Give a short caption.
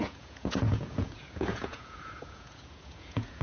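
2002 Mattel He-Man and Skeletor plastic action figures and their plastic sword and battle axe clicking and clacking as they are handled and knocked together on a tabletop. The clicks and knocks come irregularly, a few at a time.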